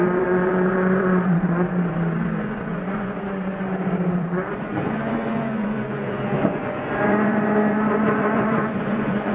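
Chevrolet Corsa race car's engine heard from inside the cabin, running hard at high revs. Its pitch drops and climbs again at gear changes, about halfway through and again about two-thirds of the way in, with a short knock just before the second change.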